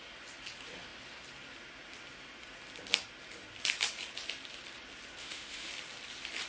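Clear plastic shrink-wrap crackling as it is torn and peeled off a small cardboard box by hand, in scattered sharp crackles: the sharpest about three seconds in, a quick cluster just after, and a run of smaller ones near the end.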